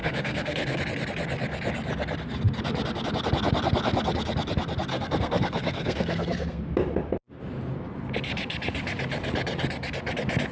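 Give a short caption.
Felt brush-pen tips scratching and rubbing on paper in quick, dense colouring strokes, broken by a couple of short silences.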